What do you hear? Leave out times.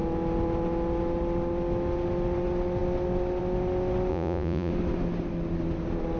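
Kawasaki Z900's 948 cc inline-four engine running under steady throttle at highway speed.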